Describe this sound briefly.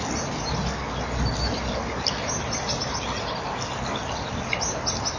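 High-pitched bird calls.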